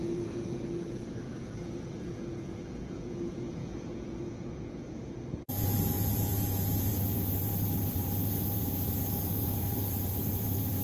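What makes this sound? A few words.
jet engine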